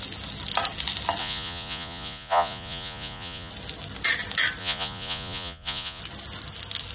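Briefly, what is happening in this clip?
Quinoa cutlets shallow-frying in about two spoons of oil in a non-stick pan, a steady sizzle. A few short clicks and scrapes of a steel spatula cut through it.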